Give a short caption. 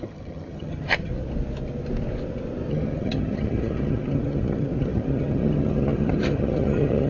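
Car interior sound.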